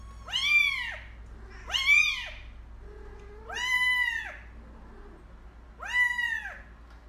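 Kitten meowing: four high-pitched meows about two seconds apart, each rising then falling in pitch.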